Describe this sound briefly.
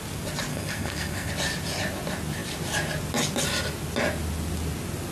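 A knife cutting the crusts off a slice of white bread: faint, soft scratching strokes of the blade through the crust.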